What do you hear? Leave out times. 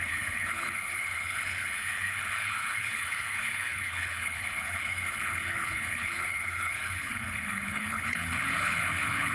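Sprint car engine heard from onboard while racing on a dirt oval. It runs loud throughout.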